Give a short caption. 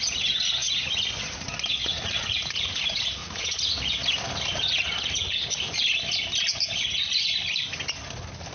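A flock of budgerigars chirping and chattering continuously in high, busy warbles, with a few brief sharp knocks among them.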